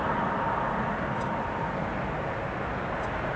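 Airbus A320's jet engines at approach power on short final, a steady rush heard from a distance, with a faint whine that fades about one and a half seconds in.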